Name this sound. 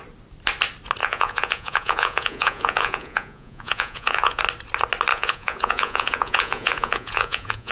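keyboard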